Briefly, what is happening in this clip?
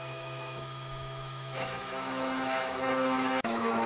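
Two Trees TTC450 CNC spindle running with a steady hum while a single-flute end mill cuts into a wooden board.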